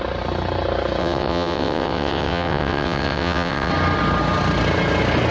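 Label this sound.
helicopter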